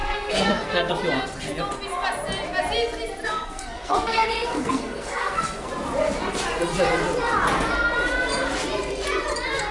Court-St.-Étienne, Belgique - St-Etienne school
Climbing the stairs into the St-Etienne school.